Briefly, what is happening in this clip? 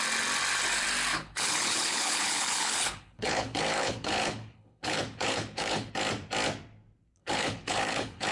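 Power drill driving screws into wood lumber.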